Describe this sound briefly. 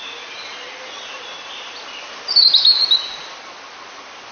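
Birds chirping and calling over a steady faint outdoor hiss.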